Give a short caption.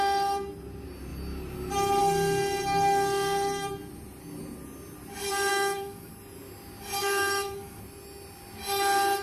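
CNC router spindle running with a steady high whine while its bit carves a relief pattern into a board.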